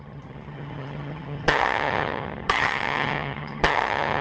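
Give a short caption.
M1 carbine firing semi-automatic .30 Carbine rounds.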